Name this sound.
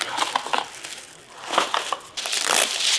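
bubble wrap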